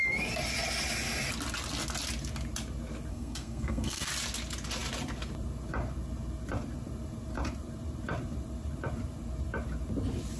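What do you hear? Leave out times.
Cookware being handled at a stove: a frying-pan lid is lifted off and set down with clanks, and there are scattered knocks and clinks of utensils and pans.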